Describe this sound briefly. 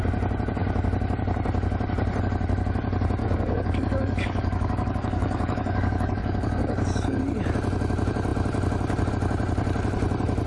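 Ducati Scrambler 1100's air-cooled L-twin engine slowing from highway speed in sixth gear.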